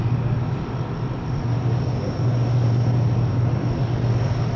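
C-130 Hercules turbine noise: a steady high whine over a low drone.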